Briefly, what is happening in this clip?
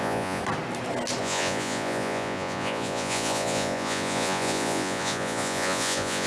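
Plastic shrink-wrap being picked at and torn off a cardboard trading-card hobby box, faint crinkling and tearing in a few short bursts.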